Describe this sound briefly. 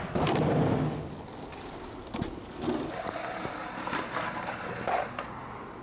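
Skateboard tricks on a concrete floor: wheels rolling, with sharp clacks and thuds as the board is popped, flipped and slaps down. There are several knocks.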